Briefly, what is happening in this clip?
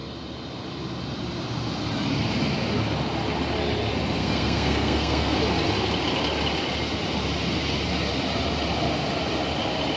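A First Great Western diesel multiple-unit passenger train running in alongside the platform.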